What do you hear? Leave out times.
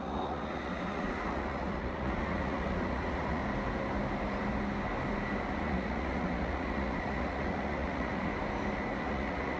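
London Underground Jubilee Line 1996-stock train running through a tunnel, heard inside the carriage: a loud, steady rumble of wheels on rails.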